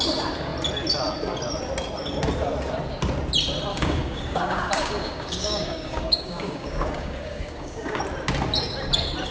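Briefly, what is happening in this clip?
Badminton rackets striking shuttlecocks in irregular sharp clicks, with short high squeaks of court shoes on a wooden gym floor, echoing in a large hall over a murmur of players' voices.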